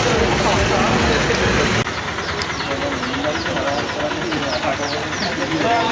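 Vehicle engine rumble and traffic noise for about two seconds, cut off abruptly. Then several people talk at once, with a few short high chirps.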